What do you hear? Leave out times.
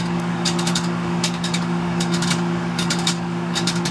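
Microwave oven running with a steady mains hum while a vacuum tube inside arcs.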